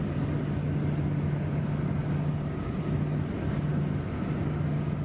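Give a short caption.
Cabin noise of a LET L-410 Turbolet in flight: a steady drone of its twin turboprop engines and propellers with a continuous hum.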